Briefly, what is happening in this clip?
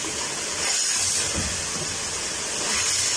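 Wet vegetable and spice mixture sizzling steadily in a metal kadai while a wooden spatula stirs it.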